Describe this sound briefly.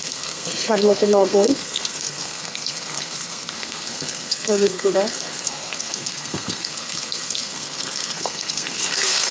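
Sliced onions, garlic and green chillies sizzling in hot oil in a wok, stirred with a metal spatula that scrapes and taps the pan.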